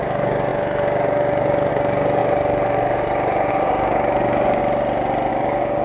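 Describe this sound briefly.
An engine running steadily.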